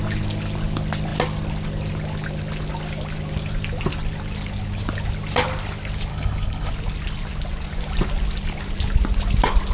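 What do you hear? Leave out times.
Tennis groundstrokes hit with a Yonex VCORE Tour G racket.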